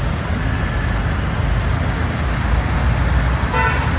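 Steady low rumble of road traffic, with a car horn tooting briefly twice near the end.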